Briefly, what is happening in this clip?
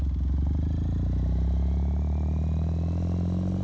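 Motorcycle engine running while under way, heard from the rider's seat.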